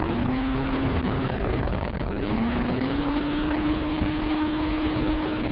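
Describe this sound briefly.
Race ATV's engine running hard at speed, heard through a heavy rush of wind and track noise on the vehicle-mounted camera.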